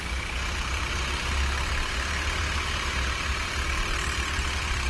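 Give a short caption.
Go-kart engine running under way, heard from the kart itself, its pitch rising and falling, over a heavy low rumble.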